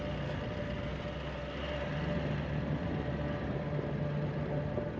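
Toyota Land Cruiser 4x4 driving: a steady engine drone with road noise.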